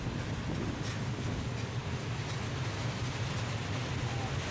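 Freight train wagons rolling past on the rails: a steady, low running noise of wheels on track as the end of the train goes by.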